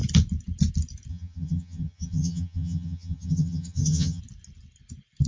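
Typing on a computer keyboard: a fast, irregular run of keystrokes with a couple of short pauses.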